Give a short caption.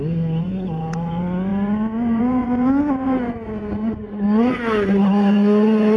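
Losi 5ive T fifth-scale RC truck's two-stroke gas engine, revving up and down over and over as it is driven, its pitch rising and falling with the throttle.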